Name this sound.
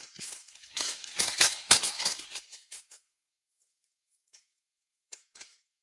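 laptop parts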